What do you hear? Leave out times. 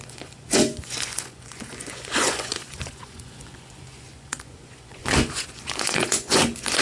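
Thick slime being stretched, folded and pressed by hand, giving off clusters of sticky crackles and pops. The crackling comes in runs.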